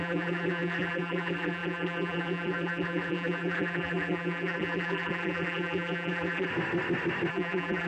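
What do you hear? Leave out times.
Diesel locomotive engine running steadily at close range inside the engine compartment: a loud, even, rapid pulsing drone with no change in speed.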